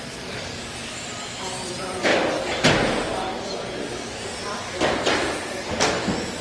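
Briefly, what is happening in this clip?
RC touring cars racing on an indoor carpet track: their electric motors whine, rising and falling in pitch as the cars speed up and brake.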